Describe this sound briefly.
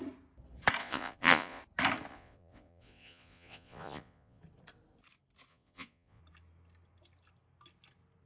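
Washing gear being handled: a string of clicks and knocks from a hose fitting and a garden hose being unhooked and dragged across tiles.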